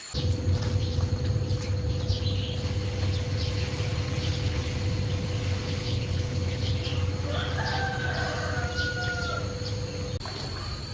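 A rooster crows once, about seven and a half seconds in, over scattered small-bird chirps and a steady low rumble.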